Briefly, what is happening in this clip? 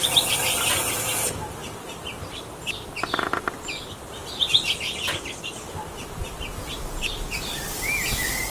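Small songbirds chirping over and over in short, high calls.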